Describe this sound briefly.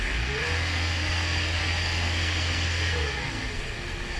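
Caterpillar 236D skid steer loader's diesel engine running at a steady low speed.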